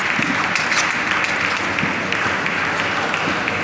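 Steady applause-like crowd noise in a large sports hall, with scattered sharp clicks of table tennis balls.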